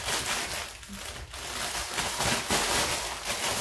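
Thin plastic mailing bag crinkling and rustling irregularly as it is handled and cut open with scissors.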